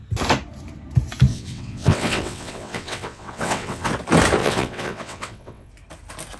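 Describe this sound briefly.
Household handling sounds: a string of knocks, taps and thunks as objects are picked up and set down, with short rustling and scraping stretches in between.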